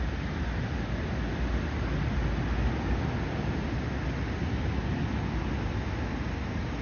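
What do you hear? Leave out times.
Steady outdoor background noise: an even low rumble with a hiss over it, and no distinct events.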